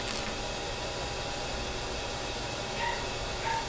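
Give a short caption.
Grooming scissors trimming a Shih Tzu's tail hair over a steady room hum.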